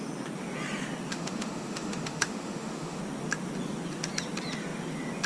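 Great spotted woodpecker pecking at peanuts through a wire-mesh feeder: sharp irregular taps of its beak on the mesh, a quick run of about seven and then a few scattered ones. A few faint bird chirps can be heard behind.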